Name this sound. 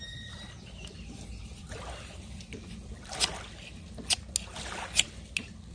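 ferro rod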